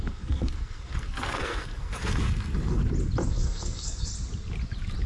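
Wind on the microphone and river water sloshing around a fishing kayak, with splashy rushes about one to two seconds in from a hooked smallmouth bass thrashing at the surface. A short run of quick ticks follows just past halfway.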